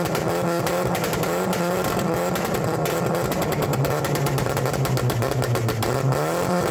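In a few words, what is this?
car exhaust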